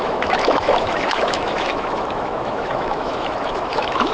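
River water running steadily, with a few sharp splashes in the first second and a half and again near the end as a hooked trout thrashes at the surface.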